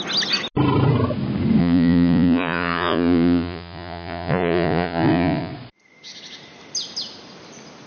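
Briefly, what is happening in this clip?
A run of short animal recordings cut together.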